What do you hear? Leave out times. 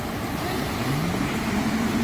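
Cars driving through floodwater from a burst water main, tyres splashing and spraying over a steady rushing hiss.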